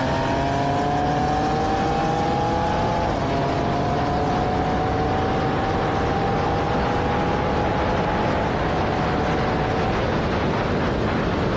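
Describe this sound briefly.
A performance car's engine at full throttle on the highway, under heavy wind rush. It first holds a steady drone.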